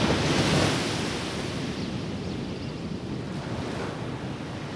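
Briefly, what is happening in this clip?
Small waves breaking and washing up a sandy beach.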